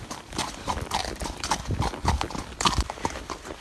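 Horse's hooves striking and crunching on a gravel road, an uneven run of hoofbeats about three a second.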